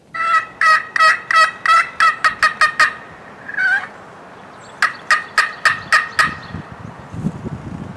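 Turkey yelping: a run of about ten loud, short yelps that speed up over the first three seconds, a single longer note about four seconds in, then a second run of about six yelps.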